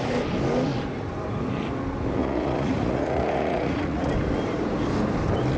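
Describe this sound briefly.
Off-road race buggies' engines running hard, their revs rising and falling over and over as they accelerate and back off across rough ground. Two or more engines overlap.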